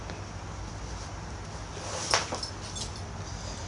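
Low steady room hum, with a short rustle of handling about one and a half seconds in and a few faint clicks after it.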